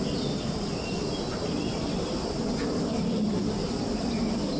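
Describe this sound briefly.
Outdoor ambience: steady high-pitched insect drone with scattered short chirps, over a low rumble of background noise that swells and fades.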